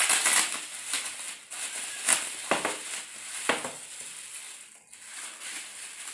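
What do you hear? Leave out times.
Plastic bubble wrap rustling and crinkling as it is pulled off a tripod and crumpled up by hand, with a few sharp crackles.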